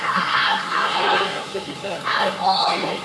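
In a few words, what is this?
children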